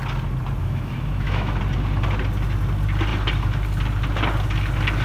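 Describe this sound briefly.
Dry grass stalks rustling and crackling close to the microphone, over a steady low rumble.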